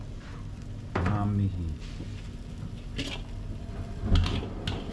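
Fried noodles (mie goreng) sizzling in a large wok while a long metal ladle stirs them, scraping and clinking against the pan several times in the second half.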